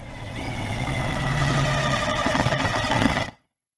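Cordless power driver running a screw in the underside of a wall cabinet. Its motor whine builds over the first second, holds steady, and cuts off abruptly about three and a half seconds in.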